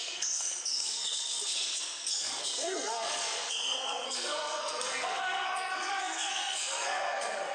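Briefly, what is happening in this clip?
Basketball game in a large gym: the ball bouncing on the court floor amid players' indistinct shouts and calls, echoing around the hall.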